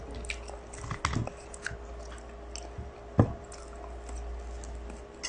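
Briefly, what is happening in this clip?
Eating by hand: chewing on baked chicken with irregular sharp clicks and crackles as fingers pick meat off the bones and tap against the plate.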